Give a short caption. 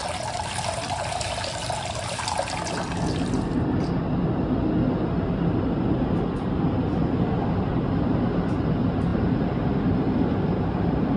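Water pouring from a stone spout into a full bathtub, a steady splashing rush.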